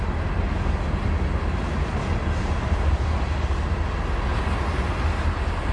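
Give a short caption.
Freight train of tank cars rolling past close by: a steady low rumble of wheels on rail.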